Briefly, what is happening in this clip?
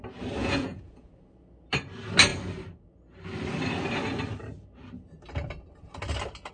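Ceramic plates and bowls being slid out and lifted off a shelf dish rack: a few scraping rubs of dishware over the rack and shelf, broken by sharp clinks.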